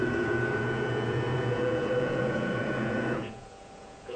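Axis drive motors of a TorqueCNC 9060 router table moving the gantry in a manual jog at a steady speed, a steady mechanical whine of several fixed tones. The motion stops about three and a half seconds in, and a second jog on the other axis starts just before the end.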